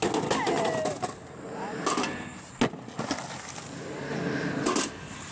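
Skateboard wheels rolling on concrete and the board cracking and clattering down hard several times, the sounds of a skateboard hitting the ground in failed attempts at an eight-stair set.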